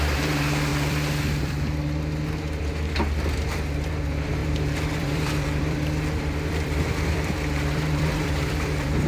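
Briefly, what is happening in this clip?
SUV engine running under load as it drives slowly over a muddy, rutted dirt track, its note stepping up and down several times as the throttle or gear changes, with tyres crunching over gravel and mud.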